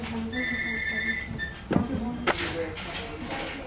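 Low, indistinct voices, with a steady high-pitched tone held for about a second starting about half a second in, then two sharp knocks around the middle.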